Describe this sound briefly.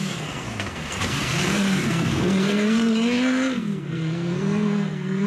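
Rally car engine revving hard on a loose dirt stage, the note climbing and dropping again and again as the car comes through and drives off.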